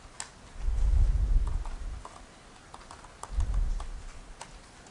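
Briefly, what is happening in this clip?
Typing on a computer keyboard: scattered light key clicks.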